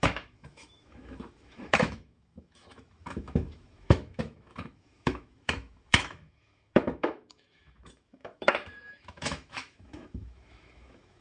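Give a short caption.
Remington 11-87 semi-automatic shotgun being worked on by hand at the receiver: a string of irregular sharp knocks and clicks, some louder thunks among them.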